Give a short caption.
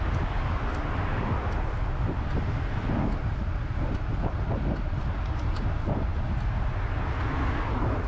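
Road traffic on a highway heard from a moving road bike: vehicles pass one after another, each swelling and fading, over a steady wind rumble on the microphone.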